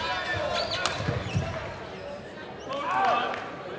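Hall ambience in a large badminton hall between rallies: voices, with a few sharp knocks and short squeaky glides from play on the neighbouring courts.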